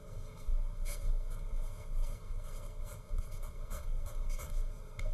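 Sheets of paper being handled, giving irregular soft rustles and a stronger rustle near the end, over a faint steady hum.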